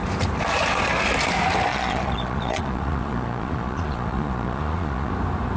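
Eating a fried chicken sandwich: a short noisy burst of chewing and wrapper handling about half a second in, then a single sharp click, over a steady low hum.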